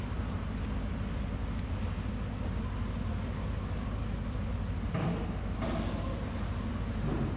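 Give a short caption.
A steady low machinery rumble.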